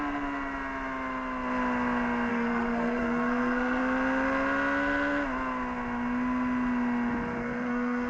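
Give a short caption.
Sport motorcycle engine heard onboard at racing speed, held at high revs through a run of corners.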